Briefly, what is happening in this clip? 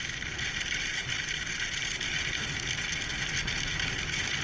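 Skis sliding and scraping over groomed, hard-packed snow at speed.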